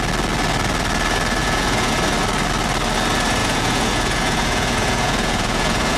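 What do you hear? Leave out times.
Steady cabin noise of a Eurocopter EC130 EcoStar helicopter in flight: the turbine and rotor run evenly and heavy in the low end.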